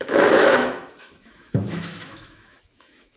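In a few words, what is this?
scraping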